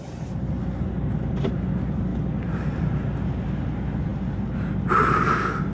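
Road and engine noise inside a moving car's cabin: a steady low rumble that builds over the first second. A short hiss comes near the end.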